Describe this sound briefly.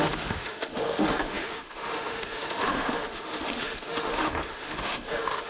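Mountain bike being ridden over a rough dirt trail.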